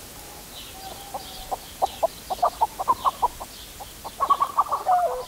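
Chickens clucking: a run of short clucks that starts about a second in, comes thick and fast in two bursts, and ends with a longer call that drops in pitch.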